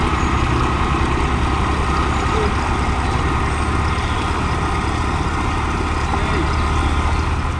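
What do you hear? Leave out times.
Boat engines running steadily under way: the narrowboat's engine and the outboard motor of a small survey boat just ahead, an even low hum.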